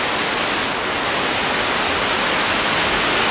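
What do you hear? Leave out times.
Heavy hurricane rain pouring down in torrents.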